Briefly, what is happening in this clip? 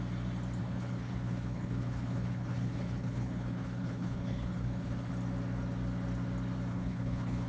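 Aquarium running: a steady low hum with the bubbling of water from an air stone.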